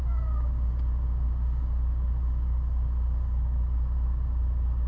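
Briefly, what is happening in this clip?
Semi truck's diesel engine running steadily at low speed, heard from inside the cab as a constant deep rumble while the truck creeps forward.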